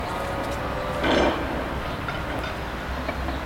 Mühltal, Boppard, Deutschland - Bauarbeiten bei Boppard am Rhein - Traumschleife Elfenlay
Bauarbeiten an der Bahnstrecke.
Boppard, Germany